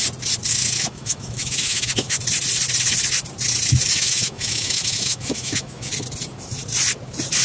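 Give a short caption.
Fine-liner pen nib scratching across paper while drawing: many strokes of varying length, some long sweeps and some quick short ones, with brief pauses between.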